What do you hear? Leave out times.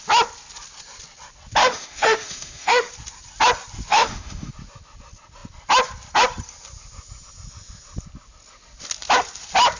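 Pig-hunting dog baying at a cornered feral goat.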